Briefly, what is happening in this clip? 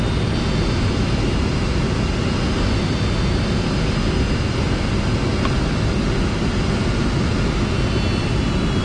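Steady cabin noise of a jet airliner on approach: a low rumble of engines and rushing air, with faint high whining tones that drift slightly in pitch.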